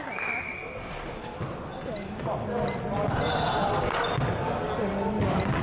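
Basketball bouncing on a hardwood gym floor as it is dribbled, a handful of sharp, irregularly spaced bounces in a large hall, the loudest in the second half. Short high squeaks, likely sneakers on the floor, come in between.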